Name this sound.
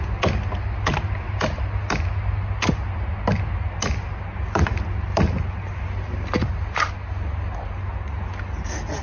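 hatchet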